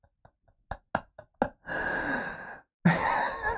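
A man laughing breathily without words: a few short catches of breath about half a second in, then two long breathy exhales.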